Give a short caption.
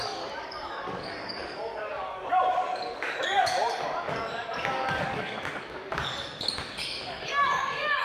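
Basketball being dribbled and bouncing on a gym floor during play, amid indistinct voices of players and spectators in the gymnasium.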